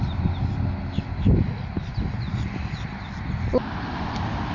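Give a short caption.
Low, steady engine hum of a vehicle.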